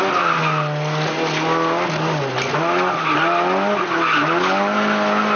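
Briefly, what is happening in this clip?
Toyota Corolla AE86 drifting, heard from inside the cabin: the four-cylinder engine's revs rise and fall over and over as the throttle is worked through the slides, with the tyres squealing in bursts.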